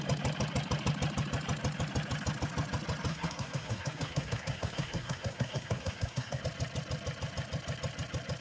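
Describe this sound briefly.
Wolseley WD2 single-cylinder air-cooled stationary engine running steadily with an even firing beat, belt-driving a small water pump; the beat slowly grows fainter.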